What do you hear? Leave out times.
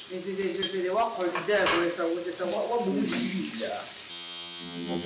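Vegetables stir-frying in a wok: a steady sizzle, with a silicone spatula scraping and tossing them against the pan.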